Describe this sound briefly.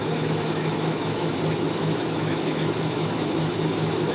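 XY-TQ-G semiautomatic maxi-roll tissue cutting and making machine running: a steady mechanical drone with a constant hum underneath, unchanging throughout.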